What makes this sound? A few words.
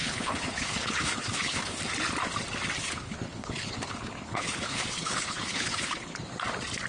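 engine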